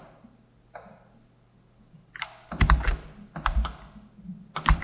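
Clicking and typing on a computer keyboard and mouse: a couple of faint clicks at first, then a quicker run of louder clicks and key presses from about halfway.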